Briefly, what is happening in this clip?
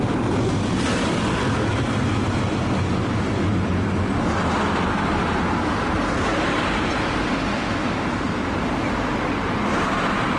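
Street traffic at a tram stop.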